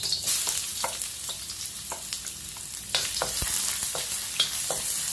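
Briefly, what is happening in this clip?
Hot cooking oil and julienned ginger sizzling in a metal wok, with the clicks and scrapes of a wooden spatula stirring.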